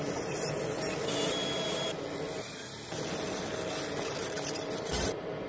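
Steady machine-like noise with a low hum, starting just after the opening, dipping briefly in the middle and ending with a short low thump near the end.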